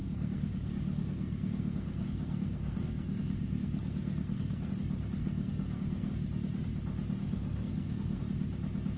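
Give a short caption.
An engine running steadily, a low even rumble with a constant hum.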